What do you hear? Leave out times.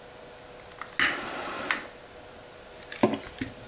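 Long-neck utility lighter being triggered over and over.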